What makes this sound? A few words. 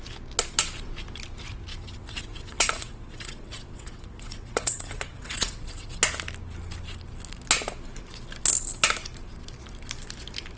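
slime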